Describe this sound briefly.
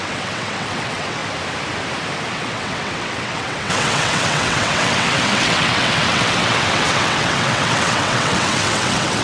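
River water rushing over rocky rapids, a steady rush.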